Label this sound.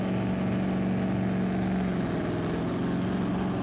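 truck engine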